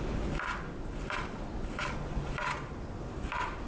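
Santoku knife chopping cooked chicken breast into cubes, the blade knocking on the cutting board about five times at an unhurried pace, roughly one cut every 0.7 seconds.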